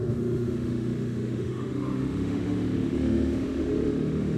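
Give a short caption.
A motor vehicle engine running.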